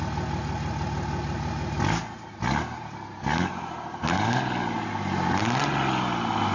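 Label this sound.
truck exhaust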